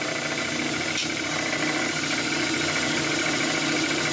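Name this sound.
band saw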